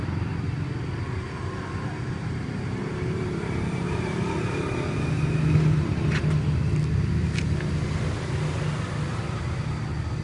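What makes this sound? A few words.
vehicle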